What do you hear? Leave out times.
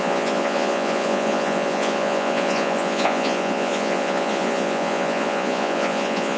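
Single-die paper plate making machine with a 12-inch die running.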